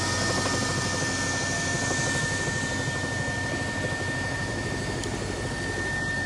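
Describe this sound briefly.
Helicopter cabin noise in flight.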